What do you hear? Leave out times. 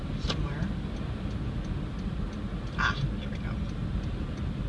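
Steady low rumble of road and engine noise inside a moving car's cabin.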